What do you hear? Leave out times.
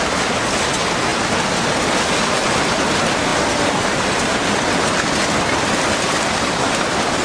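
Tsunami surge sweeping through a town: a loud, steady roar of rushing water and churning debris.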